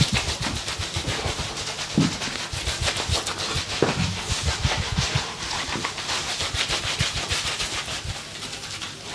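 A wet sponge scrubbing a soapy, lathered face in quick, repeated rubbing strokes, faint and close.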